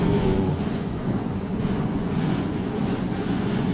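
Steady low background rumble of a large, busy indoor hall, with no single sound standing out. A man's voice trails off in a held syllable in the first moment.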